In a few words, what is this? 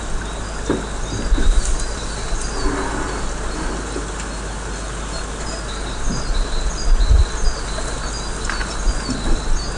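outdoor ambience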